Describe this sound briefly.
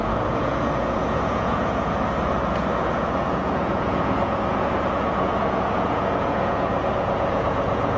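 CrossCountry HST's class 43 diesel power car, its MTU engine running in a steady deep drone at close range.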